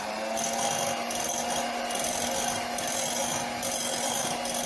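Electric hand mixer running steadily, its beaters whisking a thick, creamy ice-cream mixture in a bowl. The motor gives a constant hum at one pitch.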